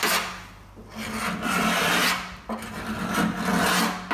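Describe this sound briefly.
A hand scraper is drawn again and again across the steel engine lid of a classic VW Beetle, stripping off paint in quick rasping strokes with a few short pauses between runs.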